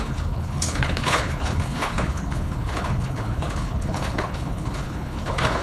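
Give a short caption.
American Bully dogs moving about beside a litter of puppies: scattered short rustles and snuffles.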